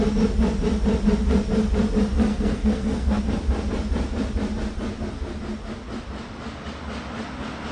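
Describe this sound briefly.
SLM H 2/3 rack steam locomotive working uphill.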